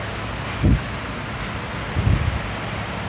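Steady hiss of background noise picked up by a handheld phone microphone, with two low muffled thumps from the phone being handled, about one second and two and a half seconds in.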